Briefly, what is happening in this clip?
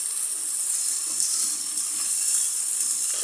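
Minced beef and onions sizzling steadily as they fry in a pan, stirred with a wooden spoon.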